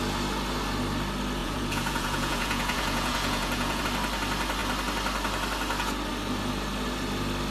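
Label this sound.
grinder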